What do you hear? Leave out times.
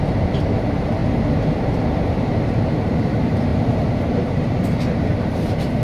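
Steady engine and road noise heard inside a city bus driving at speed, with a few faint clicks from the cabin.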